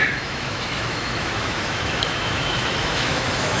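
Steady background noise with no speech: an even hiss spread across the whole range, with a faint low hum underneath.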